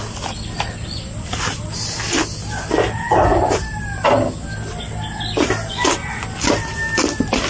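A rooster crowing in long, wavering calls, with a run of sharp, crackling clicks close by that are loudest near the end.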